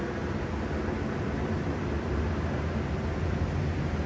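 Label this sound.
ocean surf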